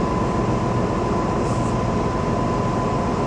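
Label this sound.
ship engine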